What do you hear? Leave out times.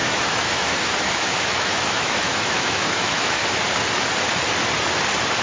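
Steady rain falling as an even, continuous hiss with no distinct drops standing out.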